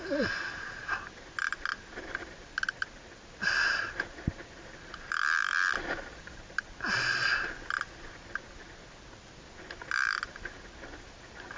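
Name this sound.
fishing reel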